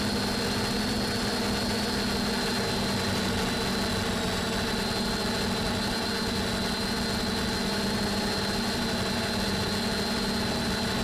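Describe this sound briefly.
DJI F450 quadcopter's four E300 brushless motors spinning 9.4-inch propellers in flight, picked up by the camera mounted on the airframe: a loud, steady drone with a thin high whine held on top.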